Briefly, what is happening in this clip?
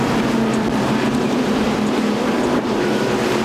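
Outboard engines of center-console boats running at speed through the inlet, over the wash of waves and spray and wind on the microphone.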